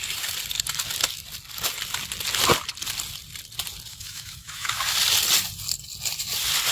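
Close crinkling and crackling rustle with scattered sharp clicks, loudest about two seconds in.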